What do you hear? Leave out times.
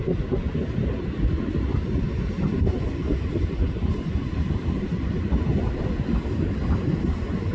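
Ocean surf breaking and washing up a sandy beach, a steady low rumble with small rises and falls.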